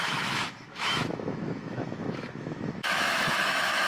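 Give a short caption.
Cordless drill running in long steady stretches with a high whine, working on a wooden-slat bin.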